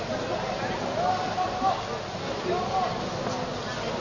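Indistinct voices of people talking, heard faintly over steady outdoor background noise, while harness trotters pulling sulkies go by on a grass track, their hoofbeats soft and low in the mix.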